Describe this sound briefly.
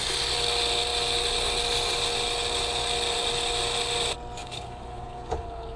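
Mahlkönig Kenia commercial coffee grinder grinding a batch of beans into a paper filter.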